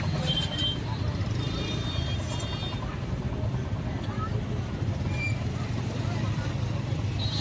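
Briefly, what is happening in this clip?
Traffic-jam din of idling motorcycle and scooter engines, a steady low hum, with voices chattering in the background.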